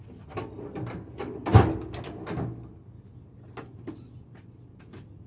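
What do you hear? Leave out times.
Handling noise of sandpaper and tools at a workbench: scattered clicks and light knocks.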